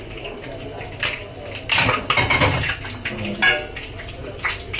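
Metal ladle clinking against the pot and plates while hot broth is ladled out. There are a few sharp clinks, the loudest about two seconds in, a quick run of them just after, and another about three and a half seconds in.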